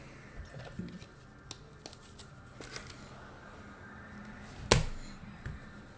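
Trading cards being handled and laid down on a table: faint rustling and small clicks, with one sharp tap about five seconds in.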